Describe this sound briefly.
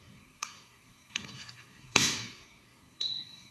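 Plastic clicks and snaps from a DVP-740 fibre fusion splicer as its fibre clamps and hinged cover are closed: four separate clicks.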